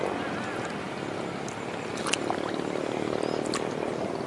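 Steady distant motor drone, with faint bird chirps and a few light clicks over it.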